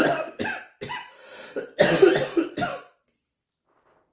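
A woman who is unwell coughing into her hand, a fit of several coughs over about three seconds.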